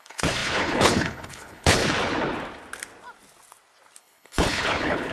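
Three loud gunshots, each a sudden crack with a long echoing tail. The first comes about half a second in, the second about a second and a half later, and the last near the end.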